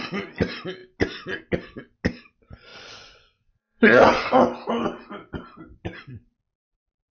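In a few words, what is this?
cough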